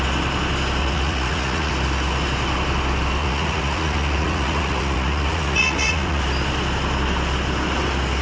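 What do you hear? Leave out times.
Fire hose jet spraying foam onto a burning truck, a loud steady rushing hiss over a low steady engine hum.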